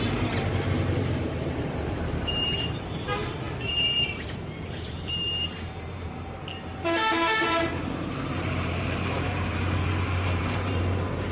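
Street traffic: a steady engine rumble with a few short, high horn toots, then one loud vehicle horn blast lasting just under a second about six and a half seconds in.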